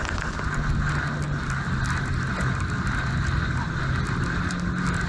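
Baitcasting reel cranked in a steady retrieve, its gears whirring, after a few sharp clicks near the start. A faint low hum runs underneath.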